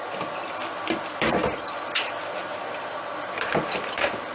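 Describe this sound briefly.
Bowls knocking and clattering against a stainless steel sink as diced aubergine is drained: a string of short, sharp knocks.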